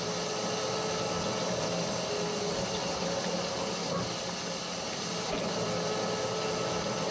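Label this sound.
drone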